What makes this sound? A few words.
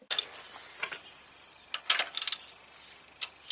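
metal clinks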